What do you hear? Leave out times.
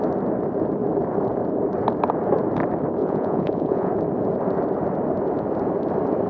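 Muffled, steady rush of a bicycle riding a rain-soaked street, heard through a rain-spattered camera housing, with a steady hum mixed in. Scattered sharp taps and knocks break through.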